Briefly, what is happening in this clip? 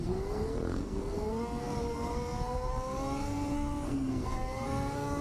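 Dirt bike engine running under throttle on the move.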